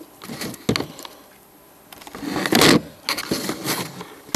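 Handling noises of a cardboard model-aircraft box: scattered knocks and rustles, the loudest a short burst of cardboard scraping just under three seconds in. Near the end there is a sharp knock as the camera slips.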